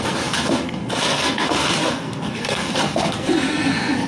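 Cardboard takeout chicken box being handled and closed up, with scraping, rustling cardboard and several light knocks scattered through.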